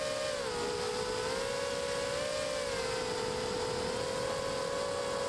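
FPV quadcopter's electric motors and propellers whining loudly, heard from the craft's own camera. The pitch dips briefly about a second in and rises a little near the end as the throttle changes.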